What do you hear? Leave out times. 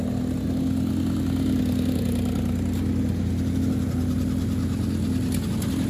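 Small engines of off-road dune buggies idling steadily.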